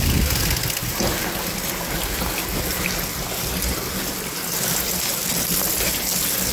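Bicycle rolling over a muddy dirt track: steady tyre and rattle noise, with a sharp knock about a second in.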